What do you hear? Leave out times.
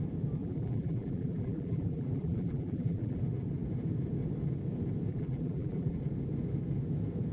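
Steady cabin noise of a Boeing 777-200ER airliner in flight: a constant low roar of the jet engines and airflow, unchanging throughout.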